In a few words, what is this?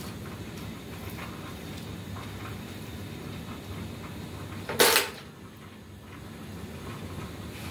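walnut, tap water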